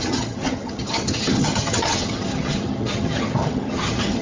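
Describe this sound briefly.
Duct tape being pulled off its roll and pressed onto cardboard to hold a coat-hanger wire in place, among clicks and knocks from the cardboard and wire being handled.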